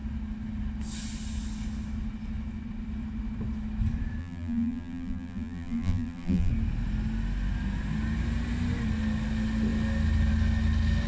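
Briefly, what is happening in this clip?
Dennis Eagle Elite 6 bin lorry's diesel engine running steadily.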